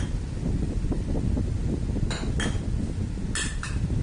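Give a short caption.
Small bowls clinking as they are picked up and set down on a table: about seven sharp clinks, several in quick pairs. A steady low rumble runs underneath.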